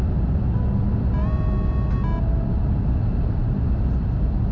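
Steady low rumble of a Tohoku Shinkansen train running at speed, heard inside the passenger cabin. A few brief sliding tones sound about one and a half seconds in.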